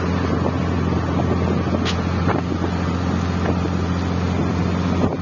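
Small motorboat's engine running at a steady low drone while under way.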